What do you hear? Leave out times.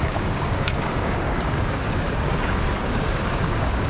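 Harbour water washing and lapping against a sandstone rock ledge, with wind on the microphone.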